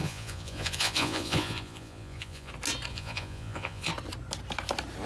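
Light handling noise: irregular small clicks and crinkling rustles, with two sharper taps in the second half. No motor is running.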